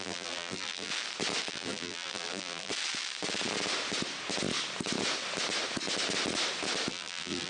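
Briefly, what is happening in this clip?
Fireworks barrage: a rapid, unbroken string of bangs and crackling as aerial shells and crackling stars burst overhead in quick succession.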